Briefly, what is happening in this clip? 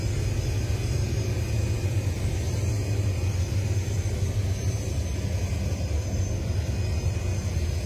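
Jet engines of Su-25-type military attack jets running steadily on the ground: a continuous noise with a deep rumble underneath and a thin high whine on top.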